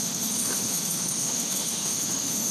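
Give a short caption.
A steady chorus of insects trilling on one high pitch without a break, with faint scattered ticks.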